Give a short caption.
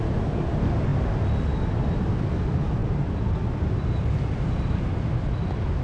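Steady street traffic noise, a constant low rumble of passing engines.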